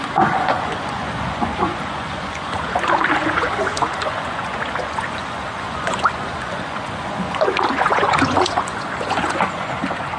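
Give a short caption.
Kayak paddle strokes in calm pond water.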